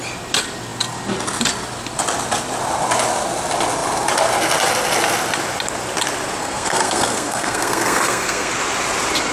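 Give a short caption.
Stunt scooter with a Phoenix deck rolling on a concrete sidewalk.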